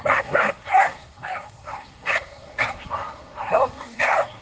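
A dog barking over and over, about two barks a second, some barks bending up and down in pitch.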